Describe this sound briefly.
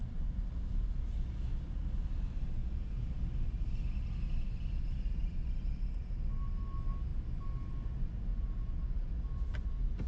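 Car driving, heard from inside the cabin: a steady low rumble of engine and tyre noise.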